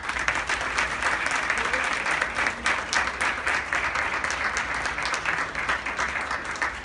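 Audience applauding, a dense patter of many hands clapping that begins abruptly and tapers off near the end.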